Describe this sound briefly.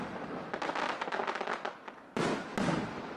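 Aerial firework shells bursting in quick clusters of sharp bangs and crackling, each burst trailing off.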